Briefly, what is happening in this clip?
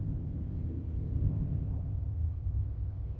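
Loud, low, steady rumble of outdoor street ambience.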